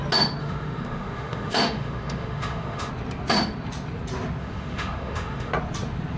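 Sharp metal-on-metal clinks, three loud ones about a second and a half apart and a softer one near the end, as a drill bit is handled and fitted into a drill press chuck, over a steady low hum.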